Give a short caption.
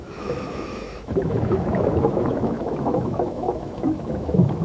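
Scuba diver breathing through an open-circuit regulator underwater.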